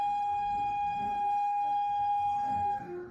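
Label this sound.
train horn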